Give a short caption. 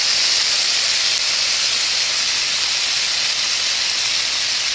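Beef and vegetables sizzling loudly in a hot frying pan as they are stirred, a steady hiss.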